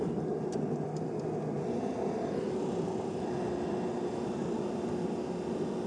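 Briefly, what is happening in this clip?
Steady engine and road noise from inside the cab of a Duramax diesel pickup as it drives, in a few clips joined with abrupt changes.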